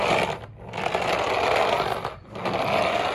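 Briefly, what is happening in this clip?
Toy remote-control car's small electric drive motor and gears whirring as it is driven forward and back across a stone floor.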